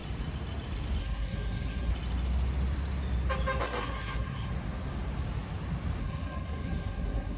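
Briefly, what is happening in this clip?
Steady rumble of city traffic, cars and buses, from a busy avenue.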